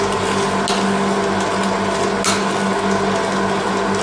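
Metal spatulas spreading ice cream mix on the chilled steel pan of a rolled-ice-cream machine, with two sharp metal clicks as they tap the plate, the louder one past the middle. Under it runs the machine's steady refrigeration hum.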